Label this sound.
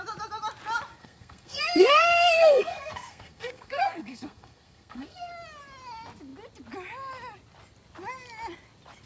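woman's voice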